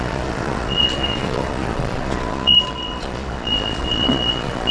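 Station concourse ambience: a steady wash of footsteps and crowd noise. Several short high beeps from automatic ticket gates as IC cards are tapped, one louder a little past halfway.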